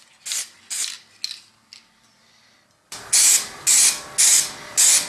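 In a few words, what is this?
spray can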